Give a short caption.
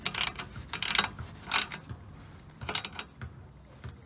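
Scattered metallic clinks and clicks of a socket ratchet and bolts as an exhaust bracket is refitted under a car.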